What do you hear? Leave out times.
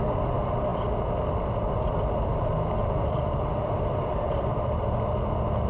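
Steady city road-traffic noise of cars, motorbikes and buses heard from a rider moving alongside the traffic.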